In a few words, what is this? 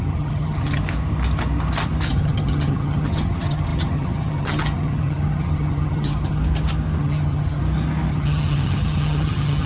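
saucepan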